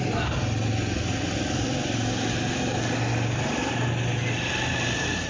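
A motor vehicle's engine running steadily, a low drone that swells slightly about three seconds in.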